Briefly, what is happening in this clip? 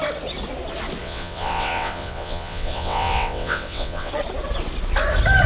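Chickens calling: a rooster crowing several times with shorter clucking calls in between.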